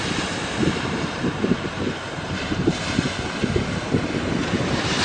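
Wind buffeting the microphone over the steady wash of sea surf, with a wave breaking and hissing in about four and a half seconds in.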